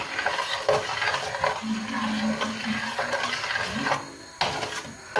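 Stirring a thick cooking cheese mass in a large stainless-steel pot, a scraping sound with a couple of sharp knocks against the pot near the end.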